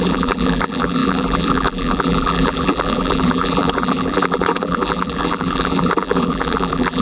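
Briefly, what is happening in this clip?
Mountain bike riding over a dirt forest trail, heard from a camera mounted on the bike: a continuous rolling rumble of the tyres with rattling knocks over bumps.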